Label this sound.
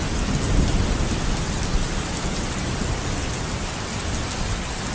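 rain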